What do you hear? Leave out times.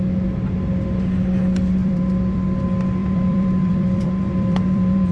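Inside the cabin of an Embraer E195 taxiing, its GE CF34 turbofans give a steady hum and whine over the rush of cabin air.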